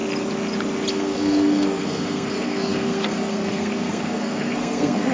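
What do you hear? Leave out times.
A steady motor hum made of several even tones.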